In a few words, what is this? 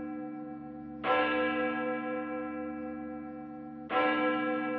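bell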